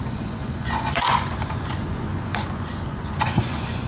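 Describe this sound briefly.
A few scattered sharp clicks and light taps from hands handling plastic model-kit parts and one-handed bar clamps.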